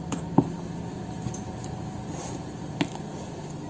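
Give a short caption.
Silicone spatula folding meringue in a stainless steel bowl: soft scraping and squelching of the foam, with a few short sharp knocks against the metal bowl.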